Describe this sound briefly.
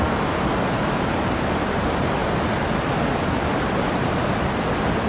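Loud, steady rushing of a waterfall and churning white water, a dense even hiss with no breaks.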